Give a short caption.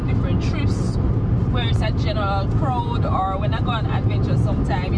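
A woman talking inside a moving Suzuki car, over a steady low drone of road and engine noise in the cabin.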